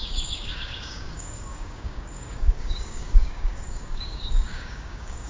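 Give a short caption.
Several songbirds singing in a mixed chorus of chirps and trills.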